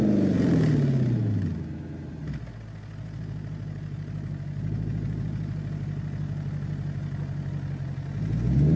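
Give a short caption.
2009 Dodge Challenger's 6.1-litre HEMI V8 through an MBRP performance exhaust, idling steadily.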